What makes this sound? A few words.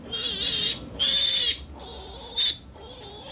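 piglet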